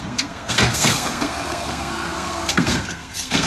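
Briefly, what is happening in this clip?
Automated side-loader garbage truck emptying a curbside cart: the hydraulic arm lifts and shakes it with a run of sharp bangs and clatters, and its hydraulics whine up and down in pitch. The truck's diesel engine runs throughout.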